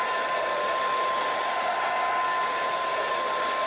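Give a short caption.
Handheld hair dryer running steadily as it blows on hair, an even rush of air with a constant whine.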